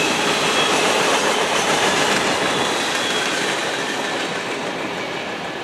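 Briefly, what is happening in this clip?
Freight train of covered hopper cars rolling past close by, steel wheels running on the rails with steady high squealing tones.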